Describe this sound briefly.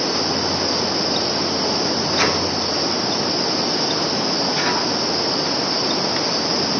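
A chorus of field insects, mainly crickets, chirring on without a break at a high pitch, with a few faint clicks scattered through it.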